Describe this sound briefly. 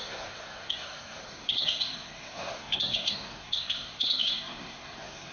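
European goldfinch chirping in short twittering clusters of high calls. Three dull knocks.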